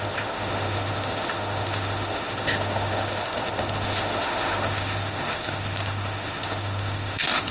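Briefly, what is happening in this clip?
A steel perforated skimmer stirring sauce in a cast-iron kadai.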